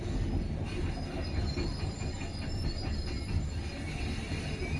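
Caterpillar hydraulic excavator running, heard from inside the cab: a steady low engine drone with thin, high squealing tones over it.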